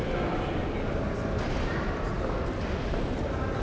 Kunsthistorisches Museum, Wien - foyer
strong wind outside, audible inside, murmur of people, walking
Wien, Austria, 10 January 2015, 12:49